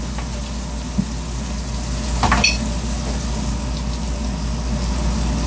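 Hot oil sizzling steadily as floured chicken wings shallow-fry in a pan, with one brief knock about two and a half seconds in.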